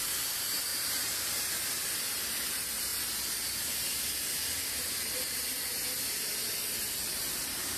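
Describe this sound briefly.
Steady hiss with a low hum underneath from car-wash equipment running, unchanging throughout.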